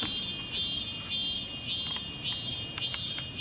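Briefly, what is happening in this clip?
Insects shrilling.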